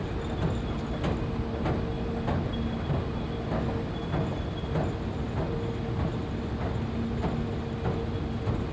Steenokkerzeel, Belgien - Anthrophonies: Brussels Airport
On a fact-finding mission to Ghana in February, i made an overnight transit at Brussels International Airport and documented Anthrophony of the space.
Please listen with headphones for subtle details in the sound. Thank you.
Date: 15.02.2022.
Recording format: Binaural.
Recording gear: Soundman OKM II into ZOOM F4.
Vlaams-Brabant, Vlaanderen, België / Belgique / Belgien